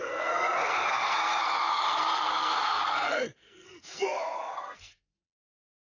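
Harsh metalcore screamed vocal: one long roar held for about three and a half seconds, then a shorter rough scream after a brief gap, cutting off to silence about four and a half seconds in.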